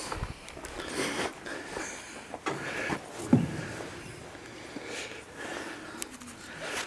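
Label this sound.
bear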